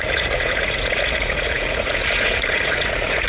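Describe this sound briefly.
Running water: a steady trickling and splashing hiss full of small droplet clicks, over a low rumble.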